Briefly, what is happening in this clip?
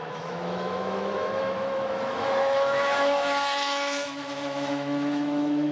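Pagani Zonda Revolución's 6.0-litre Mercedes-AMG V12 running hard on track.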